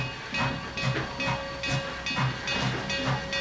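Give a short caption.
Canadian National 7470, a 1921 O-18a 0-6-0 steam locomotive, working a train past, its exhaust chuffing at the stack and quickening until the beats run together as it gains speed. Steam hiss and steady high-pitched ringing tones run underneath, and the sound grows louder as the engine draws near.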